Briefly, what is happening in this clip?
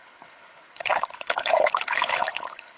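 Small sea waves washing and splashing right at a camera held at the waterline.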